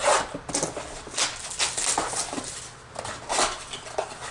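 Cardboard trading-card blaster box being torn open and handled: irregular scratchy rustles and tearing, the loudest about three and a half seconds in.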